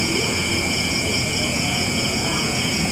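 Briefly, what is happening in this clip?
Crickets chirping in a steady chorus, several high pulsing trills overlapping at once.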